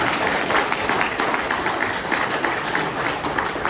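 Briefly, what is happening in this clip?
Applause from a small crowd: many hands clapping steadily and densely.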